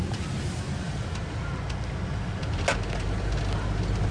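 Steady low rumble of a moving taxi heard from inside the passenger cabin, with a single sharp click about three seconds in.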